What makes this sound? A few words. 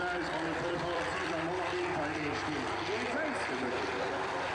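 combine harvester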